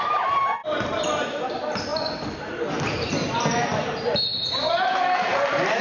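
Basketball game sound in a large gym: shouting voices and crowd noise ring through the hall over a basketball bouncing on the floor. The sound breaks off sharply about half a second in and picks up again at another moment of play.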